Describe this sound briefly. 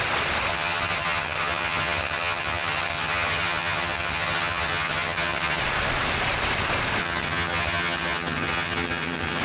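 Propane turkey fryer running: a steady rushing roar from the burner with the hot pot hissing.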